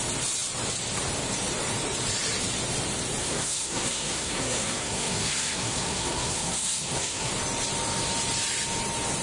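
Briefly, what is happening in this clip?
Egg tray pulp-molding machine running.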